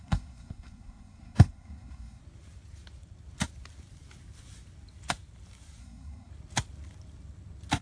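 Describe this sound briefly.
Wet feathers being pulled from a bird by hand: soft, wet rustling tugs.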